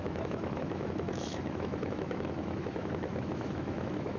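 A fishing boat's inboard engine running steadily and loudly under way, a fast, even drone.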